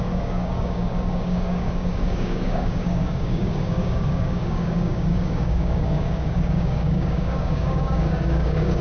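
Steady low rumble inside the carriage of an electric commuter train, with no sharp knocks or changes in pitch.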